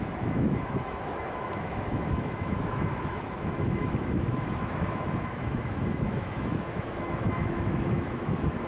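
Jet airliner engines running steadily, with a faint steady whine, over uneven rumbling of strong wind on the microphone.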